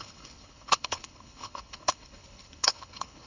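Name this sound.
cooking pot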